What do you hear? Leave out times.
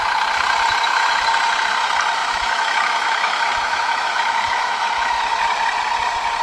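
A tractor's diesel engine running steadily under load, with a constant metallic rattle and clatter from the machinery.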